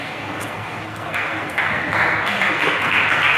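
Spectators applauding in a large hall, starting a little under halfway through and growing louder. Before the applause there are only a few faint sharp ticks.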